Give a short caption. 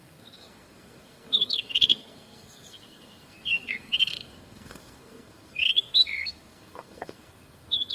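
Rufous-tailed scrub-robin singing.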